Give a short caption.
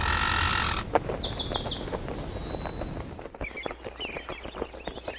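Nature ambience with a calling animal.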